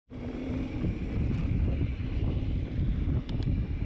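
Giant Reign mountain bike rolling along a dirt trail: a steady low rumble of tyres on dirt and wind on the microphone, with two sharp clicks shortly before the end.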